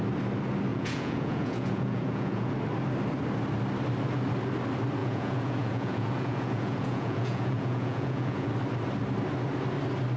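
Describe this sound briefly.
R142 subway train pulling through the station platform: a steady loud rumble of wheels and running gear on the rails.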